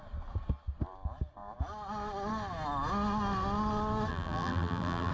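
Motocross bike engine heard from the bike itself: a few sharp knocks while off the throttle through a corner, then hard acceleration about one and a half seconds in. The pitch dips at a gear change about a second later, and the engine then holds high revs.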